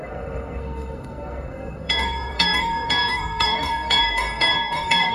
Stallarna, Gällivare, Suède - Ambiance ville Laponie suédoise Nord GALLIVÄRE
P@ysage Sonore NORD SWEDEN, LAPLAND. Meute de chiens puis passage a niveau tinte se baisse et passage train de marchandise!